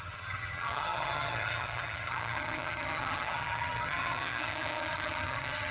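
People's voices, too indistinct to make out, over a steady low rumble. The voices come in about a second in and carry on to the end.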